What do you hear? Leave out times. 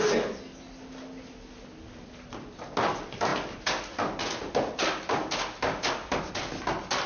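Boxing gloves punching paper held up as targets.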